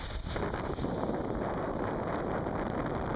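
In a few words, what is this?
wind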